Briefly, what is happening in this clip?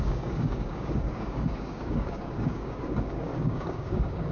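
Heard from inside a car driving in heavy rain: a steady rumble of road and engine noise under the hiss of the rain.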